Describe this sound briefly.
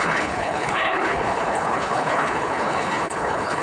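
Steady outdoor background noise.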